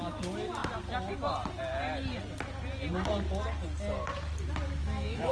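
A volleyball being struck again and again in an outdoor game: sharp, short smacks about half a second to a second apart, with voices talking in the background.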